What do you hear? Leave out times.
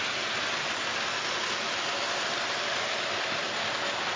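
Many battery-powered Plarail toy trains running at once on plastic track: a steady, dense whirring of their small gear motors and clatter of wheels over the track joints.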